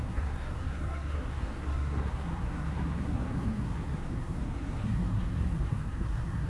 Près du terrain de football de Chindrieux, Robi le robot tondeur parcours la pelouse en obliques perpétuelles. Circulation sur la RD 991.